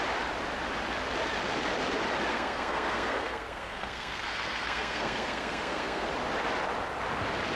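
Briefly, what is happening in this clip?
Sea waves washing onto a rocky shore.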